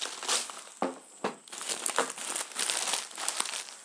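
Clear plastic packaging being handled and pulled off a boxed stand: irregular crinkling and rustling, with a few sharp crackles.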